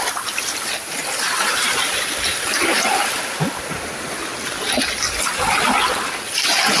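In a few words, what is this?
sea waves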